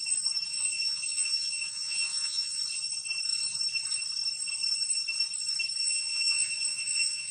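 Steady high-pitched insect chorus: several shrill tones ringing without a break, with a faint pulsing.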